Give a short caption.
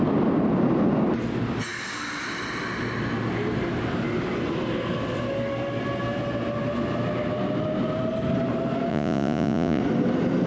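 Keikyu 1000-series electric train pulling out of an underground station: rolling wheels and traction motors whining up in pitch as it accelerates, with some wheel squeal.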